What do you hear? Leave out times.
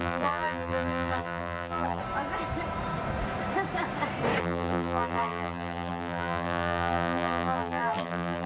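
Steady machine hum with several held tones from a Zamperla Volare flying coaster waiting in its station, with people's voices in the background.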